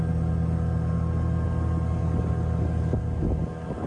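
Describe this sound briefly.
Small outboard motor pushing a folding dinghy, running steadily at speed with a strong low engine tone.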